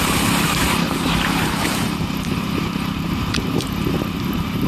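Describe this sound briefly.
Hero HF Deluxe motorcycle's small single-cylinder engine running steadily at riding speed, heard under wind rushing over the microphone.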